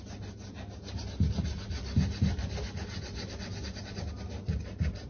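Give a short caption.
Sandpaper rubbed lightly back and forth by hand over the leather upper of a Nike SF Air Force 1 sneaker, scuffing the surface to prepare it for paint.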